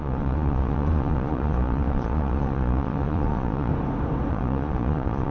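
Airbus A320 cabin noise at cruise altitude: a steady, low, even roar of the jet engines and rushing air, heard from inside the cabin.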